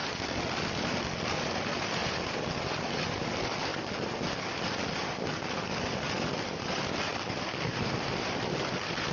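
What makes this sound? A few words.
firecrackers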